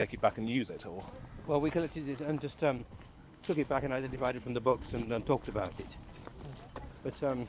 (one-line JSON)
{"title": "Walk Three: Wild food walk", "date": "2010-10-04 16:01:00", "latitude": "50.39", "longitude": "-4.10", "altitude": "67", "timezone": "Europe/London"}